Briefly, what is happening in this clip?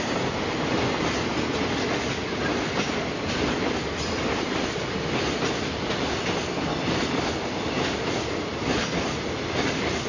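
A container freight train, the Seino Kangaroo Liner hauled by an EH500 electric locomotive, running through at speed.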